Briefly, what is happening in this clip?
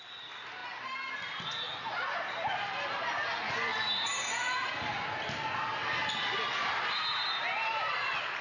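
Indoor volleyball play in a gymnasium: the ball being struck and hitting the floor at intervals, under the constant calling and chatter of many players and spectators, echoing in the hall.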